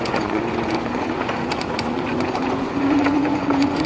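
Electric bike's motor whining steadily, its pitch dipping about a second in and rising again near the end, over the rustle and scattered ticks of tyres rolling on a dirt road.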